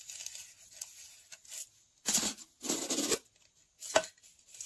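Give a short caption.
Plastic slime containers being handled, opened and tipped out.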